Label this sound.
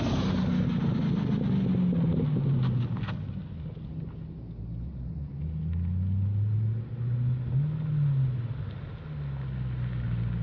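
car engine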